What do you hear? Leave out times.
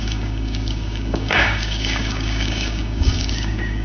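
Small miniatures and their packaging being handled: bubble wrap and a plastic bag crinkling, with three short sharp crackles or clatters.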